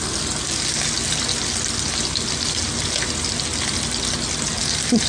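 Salmon fillets frying in hot oil in a pan: a steady sizzle with scattered pops and crackles of spattering oil.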